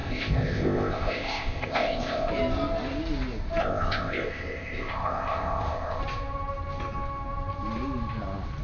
Liyu (Carp) Mountain Park, Taitung - in the Park
Dialogue among the elderly, Singing sound, Old man playing chess, Binaural recordings, Zoom H4n+ Soundman OKM II ( SoundMap2014016 -6)